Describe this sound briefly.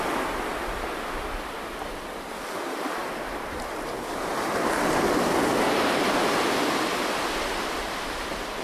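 Ocean surf: waves rolling in and washing back.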